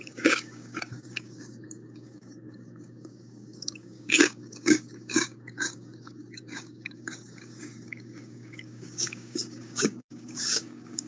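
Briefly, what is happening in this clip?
Close-miked crunching and chewing of crisp chips, bite after bite with short pauses between.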